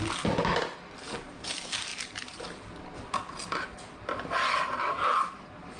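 Rubbing and scraping on a wooden cutting board: dry onion skins being peeled and handled, with a metal bench scraper dragged across the board near the end.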